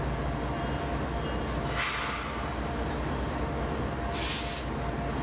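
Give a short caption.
Diesel freight locomotives rolling slowly past with a steady low engine rumble.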